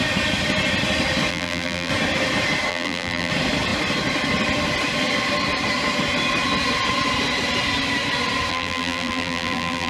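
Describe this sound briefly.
Intermodal freight train's container cars rolling past: a steady rumble of steel wheels on rail.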